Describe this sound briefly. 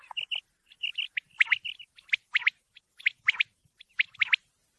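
Female common quail calling.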